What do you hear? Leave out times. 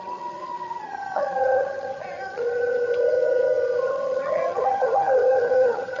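A chorus of wolves howling.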